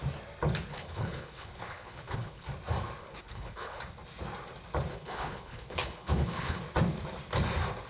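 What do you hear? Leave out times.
Irregular thumps and slaps of bare feet stepping and shuffling on foam training mats, mixed with hands and bodies making contact during light bare-knuckle drilling.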